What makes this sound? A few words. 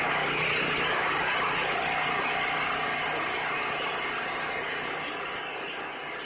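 log splitter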